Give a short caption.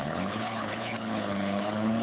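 Fire pump engine running hard to feed the hoses.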